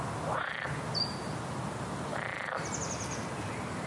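A frog croaking twice, two short pulsed croaks about two seconds apart, with a couple of faint high chirps between and after them over a steady ambient background.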